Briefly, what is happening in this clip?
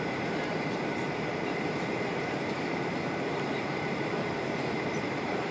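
Steady cabin noise of a Boeing 737-800 airliner at cruise altitude: an unbroken rush of jet engine and airflow noise, with faint steady whines on top.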